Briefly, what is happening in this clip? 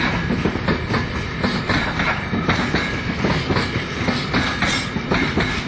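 A freight train hauled by a Siemens Vectron electric locomotive passes close by, and its intermodal container flat wagons roll past with a steady rhythmic clickety-clack of wheels over the rails.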